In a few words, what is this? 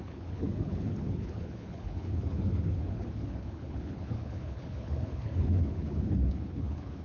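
thunderstorm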